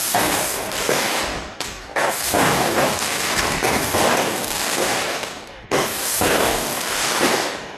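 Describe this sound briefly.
Fireworks going off in rapid succession.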